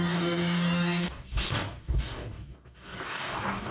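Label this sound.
trim router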